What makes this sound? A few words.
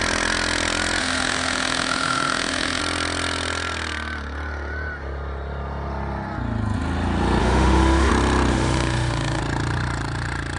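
ATV engine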